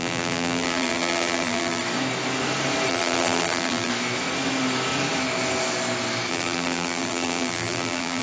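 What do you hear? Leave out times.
Vacuum cleaner running steadily while pushed back and forth over carpet, its motor drone shifting slightly in pitch and loudness with the strokes.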